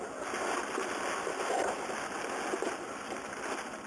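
Cardboard shipping box and bubble-wrapped contents being handled: irregular rustling and light knocks, the sharpest right at the start and another a little under two seconds in.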